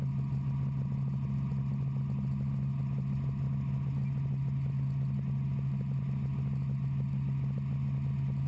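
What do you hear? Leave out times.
Helicopter in steady forward flight, heard from inside the cabin: the rotor and engine make a loud, unchanging low drone.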